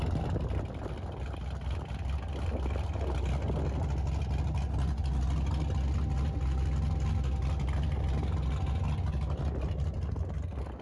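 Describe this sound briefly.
406 cubic-inch small-block Chevy V8 in a Chevrolet Nova idling with a steady, loud low exhaust rumble.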